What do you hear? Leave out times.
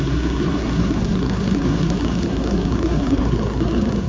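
Brief voices.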